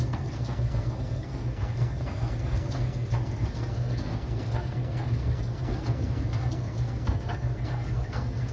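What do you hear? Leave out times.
Narrow-gauge train running steadily along the track, its engine a constant low hum.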